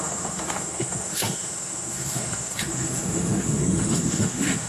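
Safari vehicle's engine running at low speed, with a steady low hum that swells briefly near the end. A few sharp clicks sound over it, the loudest about one and a half seconds in, and a steady high-pitched hiss runs underneath.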